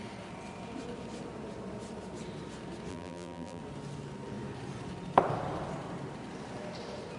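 Steady low room hum, broken about five seconds in by a single sharp knock at the watercolour painting table that rings briefly.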